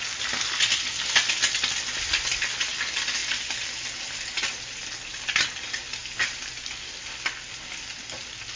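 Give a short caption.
Eggs sizzling in hot oil in a frying pan while a utensil chops and stirs them, clicking and scraping against the pan.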